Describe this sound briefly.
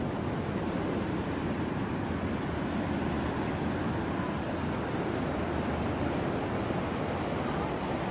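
Ocean surf breaking and washing up the beach: a steady rushing.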